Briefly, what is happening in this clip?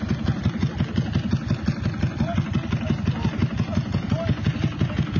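A vehicle engine running steadily at idle, with an even, rapid throb.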